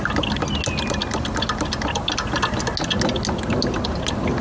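Motor oil pouring from a plastic jug through a funnel into the engine's filler neck: a faint trickle with many irregular small clicks, one sharper click about three seconds in.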